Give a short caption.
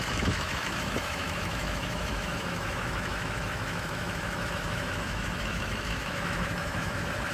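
Ford F550 bucket truck's engine idling steadily with the PTO engaged to run the Altec boom's hydraulics.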